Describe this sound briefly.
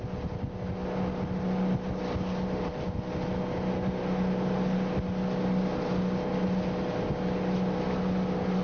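Motor of a ski boat towing a barefoot skier, running as a steady drone under wind and water rush.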